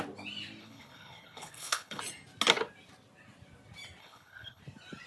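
A metal speed square being handled on a pine board: knocks and scrapes as it is set down and positioned, with the loudest knock about two and a half seconds in. Later come light scratches as a pencil marks a line along it.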